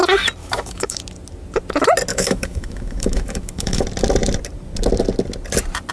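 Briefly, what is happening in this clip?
Key blank scraping and clicking in a pin tumbler lock as it is pushed in and twisted to mark it from the pins for impressioning, with handling noise from the vise-mounted lock.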